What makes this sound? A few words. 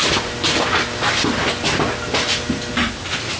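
rustling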